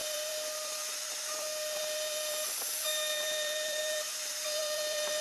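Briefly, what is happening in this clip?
CNC router spindle running at 22,000 rpm over a steady high hiss.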